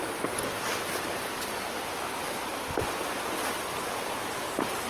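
Steady outdoor background hiss with a few sharp clicks, the loudest about three seconds in and another near the end.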